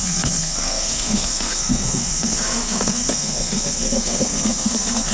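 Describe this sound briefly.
Filleting knife working through a fish on a plastic cutting board.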